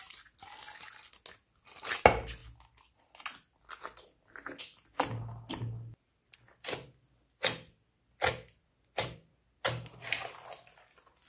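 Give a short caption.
Slime being squeezed and kneaded by hand: irregular sticky crackles, pops and squelches.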